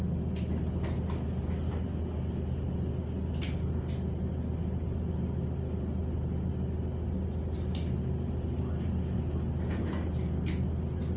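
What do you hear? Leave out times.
Interior of a New Flyer XN40 natural-gas city bus on the move: a steady low engine drone with scattered rattles and clicks, and three short hisses of air typical of the air brakes.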